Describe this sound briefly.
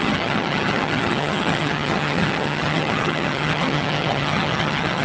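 Screw-making machines running together, a steady dense metallic clatter of machinery and screws pouring off chutes into metal bins.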